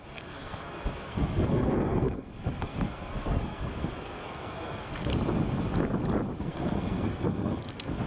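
Gusty wind buffeting the microphone, swelling and easing in gusts, with a few faint clicks.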